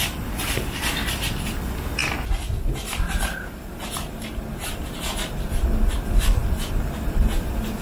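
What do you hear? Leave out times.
Several cats eating from plates: faint, irregular clicking of chewing and lapping.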